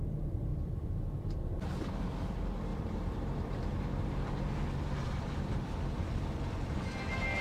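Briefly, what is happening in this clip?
An emergency-vehicle siren wailing.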